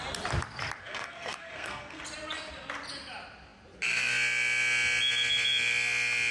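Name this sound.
buzzer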